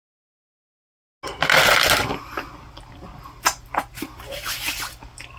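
About a second and a half of dead silence from an edit cut, then a short, loud burst of rustling noise lasting under a second. A few light clicks and faint rustling follow.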